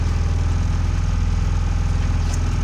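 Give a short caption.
Engine running steadily aboard a fishing boat: an even, low hum that does not change.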